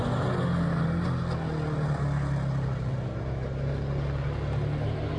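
Banger racing cars' engines running loud and steady, their pitch holding fairly level with only small rises and falls.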